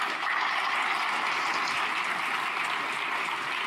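Audience applauding, a steady sound of many hands clapping that starts suddenly.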